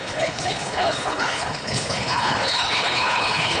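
Reverberant sports-hall din of a volleyball game: sharp smacks and bounces of volleyballs, the clearest about two seconds in, over a constant hubbub of players' and spectators' voices.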